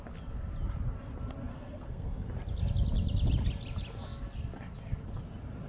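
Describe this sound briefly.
Outdoor countryside ambience.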